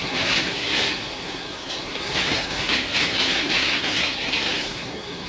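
Interior running noise of a 1991 Ikarus 280 articulated bus with its Rába D10 diesel, heard from on board: a steady rumble overlaid with irregular bursts of rattling and clatter, a few a second. The bursts thin out and the noise eases a little near the end.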